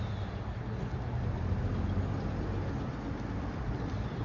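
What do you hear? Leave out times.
1954 Chevrolet 3100 pickup's straight-six engine running at low speed as the truck drives slowly past, a steady low hum. A bird gives a few short falling chirps.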